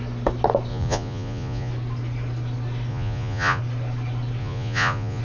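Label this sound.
taping knife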